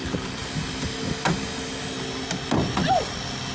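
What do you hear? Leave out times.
A car body cracking and snapping under a hydraulic rescue tool (Jaws of Life): a few sharp cracks.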